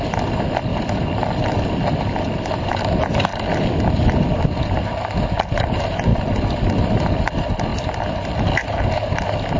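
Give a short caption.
Bicycle riding fast over a dirt road: a steady rush of tyre noise and wind on a bike-mounted microphone.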